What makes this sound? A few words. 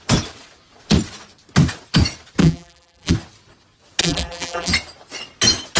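smashing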